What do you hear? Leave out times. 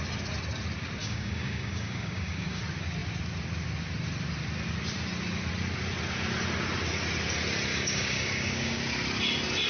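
GE U18C-type diesel-electric locomotive (CC 201) running as it shunts a short string of ballast and flat wagons past, a steady low engine drone with sharp clicks now and then of wheels on the rails.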